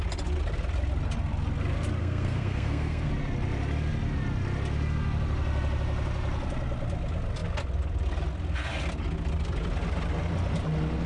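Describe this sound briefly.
UTB 445 tractor's diesel engine running steadily, heard from the driver's seat inside the cab.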